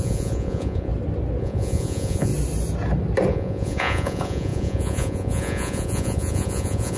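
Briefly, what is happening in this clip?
Aerosol brake cleaner spraying in four hisses, the last the longest, onto the differential housing's gasket mating surface to degrease it, over a steady rubbing of hands and paper towel on the metal.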